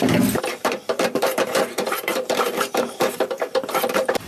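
Perforated steel ladle scraping and knocking against an aluminium kadai as a thick roasted-gram and coconut paste is stirred, in quick irregular clicks and scrapes.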